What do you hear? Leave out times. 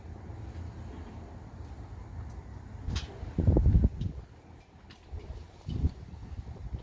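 Lemon pieces being cut with a knife and pushed into the neck of a plastic jug.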